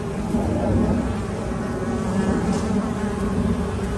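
Many mason bees buzzing in flight around their wooden nesting blocks, a steady overlapping hum.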